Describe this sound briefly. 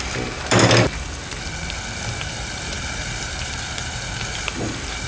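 Mixed mushrooms sizzling in a frying pan on a gas hob as white wine reduces.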